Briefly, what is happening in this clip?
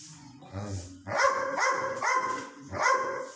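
Doberman barking.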